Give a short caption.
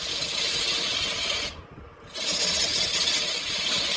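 Hand-held turning tool cutting a spinning red wood blank on a wood lathe: a steady scraping hiss of shavings being peeled off. It breaks off in about six short pauses as the tool is lifted away, with the lathe still running beneath.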